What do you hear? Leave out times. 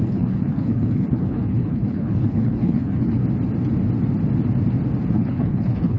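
Airbus A330-200 cabin noise in flight: a steady low rumble of the jet engines and rushing air, heard inside the passenger cabin by a window over the wing.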